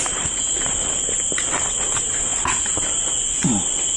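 Steady high-pitched drone of forest insects, with a sharp knock about two and a half seconds in and a smaller click at the start.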